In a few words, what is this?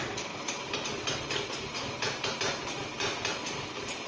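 metal tapping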